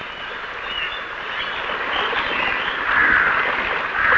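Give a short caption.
Coots calling on the water: a stream of short, high begging peeps from the chicks as they are fed.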